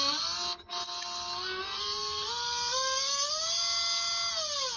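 A single brushless motor on an FPV quadcopter, running with no prop, whines as the throttle is stepped up, its pitch rising in steps and then falling away as it spins down near the end. This is the motor whose gyro trace shows heavy vibration, which the owner takes, if he is not mistaken, for the cause of his mid-throttle oscillations and video jello.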